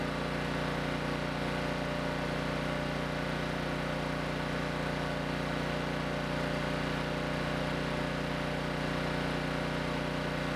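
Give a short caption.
Honda EG1400X portable generator's engine running steadily at a constant speed, still without an electrical load.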